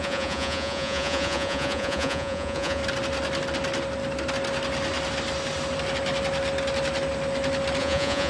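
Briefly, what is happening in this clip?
Mono-layer LDPE blown-film extrusion line running.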